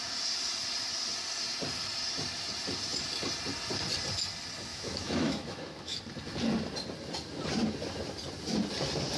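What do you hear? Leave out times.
LMS Black 5 two-cylinder 4-6-0 steam locomotive moving slowly with its cylinder drain cocks open, giving a steady hiss of steam.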